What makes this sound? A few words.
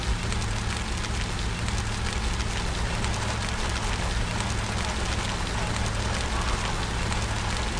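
rain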